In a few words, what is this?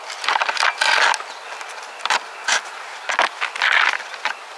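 brush rustling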